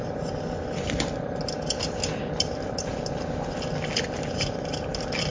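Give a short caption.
Bark potting mix crackling and clicking as fingers press it into a terracotta pot around an orchid's base, a scatter of small crunches over a steady low hum.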